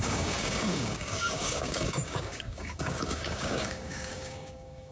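Rustling of a nylon sleeping bag and puffy jacket as someone shifts and sits up, with a few handling knocks around two seconds in. Near the end, the softer sound of a banana being peeled.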